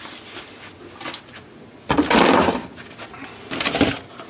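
Handling sounds of leather holster gear being moved about on a tabletop: one louder short rustle about two seconds in, then softer rustles and a few light knocks near the end.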